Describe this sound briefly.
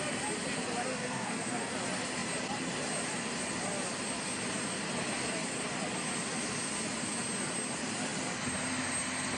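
Helicopter turbines and rotors running on a ship's flight deck, a loud steady noise with a thin high whine.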